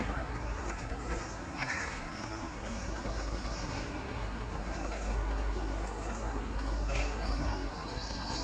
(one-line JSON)
{"title": "Kaliningrad, Russia, echoes from the ship", "date": "2019-06-08 19:50:00", "description": "short echoes between the ship and building", "latitude": "54.71", "longitude": "20.50", "altitude": "4", "timezone": "Europe/Kaliningrad"}